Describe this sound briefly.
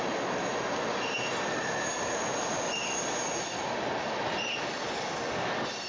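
A long train of empty ethanol tank cars rolling past steadily on a curve: a continuous rolling rumble with thin, high wheel squeal that comes and goes, and scattered clacks of wheels over the rails.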